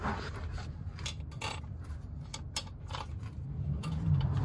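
Irregular light metallic clicks and clinks of steel bolts being handled and set into a transmission bell housing.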